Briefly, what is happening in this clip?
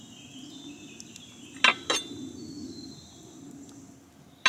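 Forest ambience.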